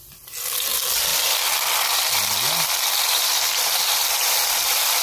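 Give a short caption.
A whole chicken set into hot oil in an enamelled cast-iron Dutch oven.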